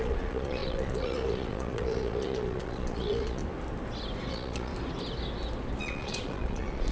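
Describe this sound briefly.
Birds chirping and calling in the trees over a steady low city hum.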